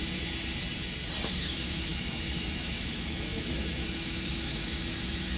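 Dental rotary handpiece running with a high-pitched whine, then spinning down and stopping about one and a half seconds in, leaving a steady hiss.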